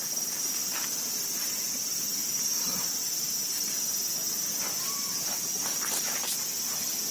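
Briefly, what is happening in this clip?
Insects buzzing in a steady high hum.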